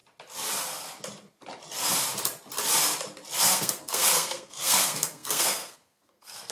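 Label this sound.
knitting machine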